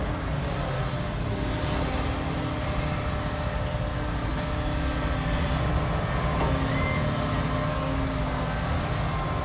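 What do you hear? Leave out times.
Hydraulic excavators working: a Cat 335 and a Volvo digging topsoil, their diesel engines giving a steady loud drone that rises and falls with load.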